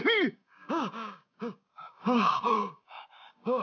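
A man groaning and sobbing in about six short, wavering cries with gasps between them, the anguish of an opium addict in withdrawal.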